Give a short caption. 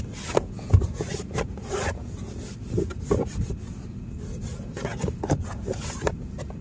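Paper towel rubbing and scraping against the hard plastic of a car door pocket in short, irregular strokes, with the odd light knock of the hand against the panel.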